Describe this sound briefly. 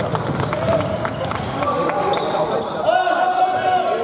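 A basketball bouncing on a wooden court, with indistinct voices of players and onlookers, in a large echoing sports hall.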